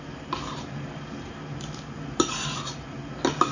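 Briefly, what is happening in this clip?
Metal spoon clinking and scraping against a ceramic bowl.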